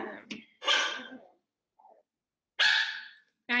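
Pet dog barking, a few short loud barks.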